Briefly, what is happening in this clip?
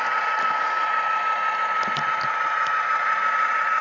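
Tsunami sound decoder in an HO-scale Athearn P42 model locomotive playing a diesel locomotive's running sound through its small speaker: a steady hum with a constant whine over it, while the model runs along the track. A few faint clicks sound over it.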